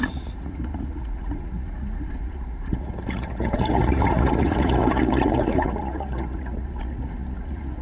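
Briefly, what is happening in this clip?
A scuba diver breathing through a regulator underwater.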